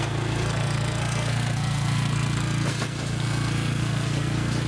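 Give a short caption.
Four-wheeler (ATV) engine running steadily as it drives along a trail.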